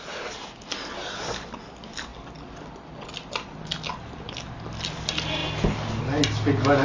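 Wet smacking, slurping and chewing of soft cream cake eaten face-first off a plate without hands, a quick run of short smacks and clicks. Near the end a voice is heard over the eating.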